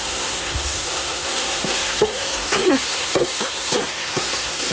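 Tomatoes, onions and green chillies sizzling in hot oil in a metal pan, stirred with a perforated metal spatula that scrapes and knocks against the pan from about two seconds in.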